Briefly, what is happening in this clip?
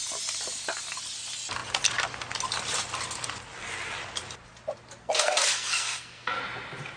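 Cordless power tool spinning bolts out of the timing-chain end of a BMW engine being torn down, with metal parts clinking and knocking. The sound comes in several short stretches cut one after another.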